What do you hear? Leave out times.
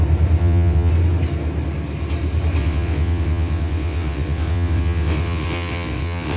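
Locomotive-hauled passenger train moving slowly along the platform: a steady low rumble that swells and eases.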